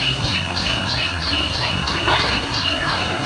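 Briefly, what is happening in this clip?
Animal chirping.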